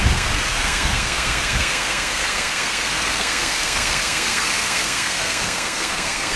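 Outdoor wind: irregular gusts buffet the microphone with low rumbles for the first two seconds, then settle into a steady, even hiss.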